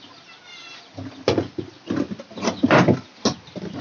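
A few sharp knocks and clatters of boiled corn cobs and a hand against an open aluminium pressure cooker as a cob is lifted out, the loudest about three seconds in. A brief bird chirp comes near the start.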